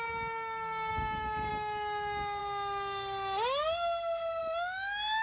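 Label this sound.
fire engine siren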